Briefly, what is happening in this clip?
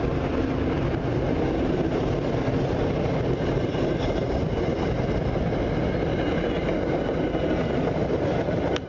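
MBTA commuter rail passenger coaches rolling past close by, a steady rumble and clatter of steel wheels on the rails that lasts until the last car clears.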